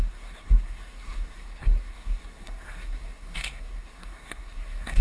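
Mountain bike riding a rough dry dirt singletrack, heard from a helmet camera: uneven low thumps and rumble from the trail, with short clattering clicks from the bike. A brief scrape or clatter comes a little after halfway, and the hardest thump comes near the end.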